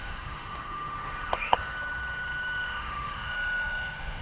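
Electric motor and propeller of an E-Flite UMX Pitts S-1S micro RC plane in flight, running as a steady high whine. About one and a half seconds in come two sharp clicks and a short double beep.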